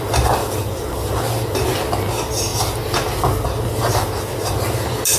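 Hand kneading soft bhature dough in a ceramic bowl: quiet rubbing and pressing, with light knocks against the bowl and one sharper click about five seconds in.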